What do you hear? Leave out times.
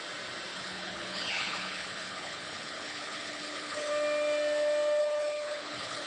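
Three-spindle ATC CNC router cutting MDF panel.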